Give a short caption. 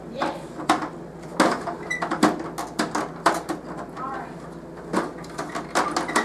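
Copy paper being set into a Kyocera copier's pulled-out paper drawer and pressed flat, with a string of irregular sharp clicks and knocks from the plastic tray and its paper guides.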